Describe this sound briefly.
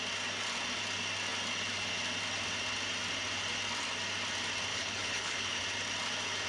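Milling machine running steadily, a small end mill cutting cross-hatch serration grooves into a metal vise soft-jaw blank.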